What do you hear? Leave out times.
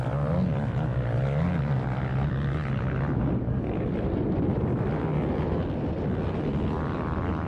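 Several motocross dirt bikes racing on a dirt track, their engines revving up and down through turns and jumps, the pitch rising and falling as the bikes accelerate and back off.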